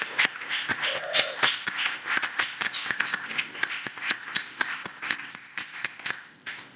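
A small audience applauding, joined by the singer clapping into the microphone. Loud, sharp claps come about five a second and stop about six and a half seconds in.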